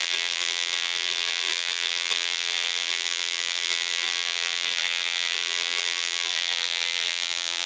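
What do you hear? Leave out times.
Festool AGC 18 cordless 18-volt angle grinder spinning up and grinding the sharp cut end of a steel threaded rod with an abrasive disc to soften the edge, a steady motor tone under the hiss of the disc on metal.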